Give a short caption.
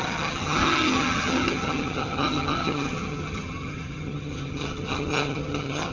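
A group of sport motorcycles idling with a low rumble.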